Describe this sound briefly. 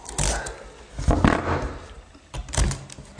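Pumpkin rind being shaved off with a small handheld peeling blade.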